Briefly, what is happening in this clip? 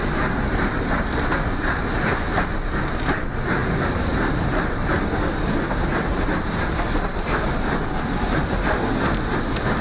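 Steam-hauled train running on the rails, heard from a carriage window: a steady loud rumble and rush of the moving train with faint clicks of the wheels.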